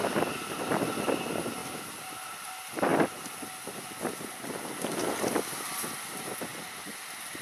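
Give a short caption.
Gusty wind buffets the microphone.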